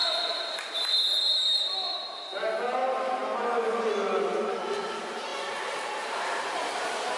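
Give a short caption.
Players and coaches shouting to each other across an echoing indoor pool hall during a water polo game.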